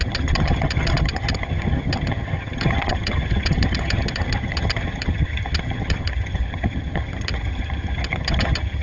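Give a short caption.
Mountain bike riding fast down a dirt and gravel downhill trail: tyres rolling over loose dirt and rocks under a steady rumble of wind on the microphone.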